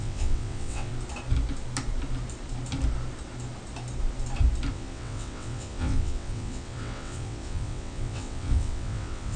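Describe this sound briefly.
Scattered computer mouse clicks, irregular and faint, from clicking and dragging a hair-comb brush, over a steady low hum.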